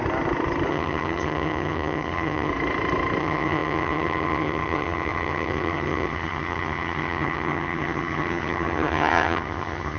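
Motorcycle engine running steadily as the bike is ridden, with a rumble of road and wind noise; the engine tone drops slightly about six seconds in. A short rush of noise comes about nine seconds in.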